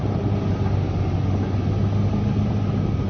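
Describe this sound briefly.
Caterpillar D6R XL crawler bulldozer's diesel engine running steadily as the dozer works the dirt track.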